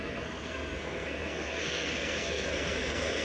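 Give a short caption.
Jet airliner on final approach.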